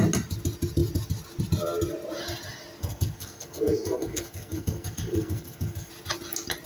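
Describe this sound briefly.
A fork tapping and scraping with light clicks on a glass baking dish and the crumb-topped surface of a potato gâteau as the top is smoothed.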